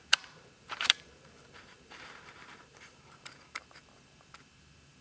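Light handling noise from a hand holding the device: two sharp clicks in the first second or so, then a soft rustle and a few faint ticks.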